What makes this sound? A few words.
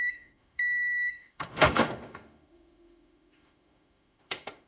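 microwave oven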